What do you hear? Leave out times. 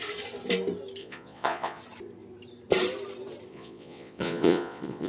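Metal kitchen utensils, a steel bowl and a metal plate, knocking and clinking as they are set down and moved on a hard floor: a few separate knocks, each ringing on briefly.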